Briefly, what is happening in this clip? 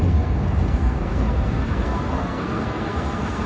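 Steady low rumble of street traffic at a busy city intersection.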